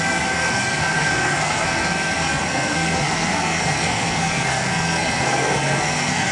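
Steady engine drone and rushing hiss with a faint, steady high whine, like the cabin noise of an aircraft flying over the scene.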